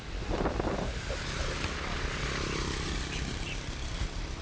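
Wind buffeting the microphone while riding, a steady low rumble, with a motor vehicle passing about one and a half seconds in, its sound swelling and then fading as its pitch drops.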